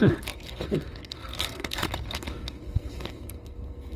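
Foil wrapper of a baseball card pack crinkling and tearing as it is pulled open by hand, with a short laugh about a quarter second in.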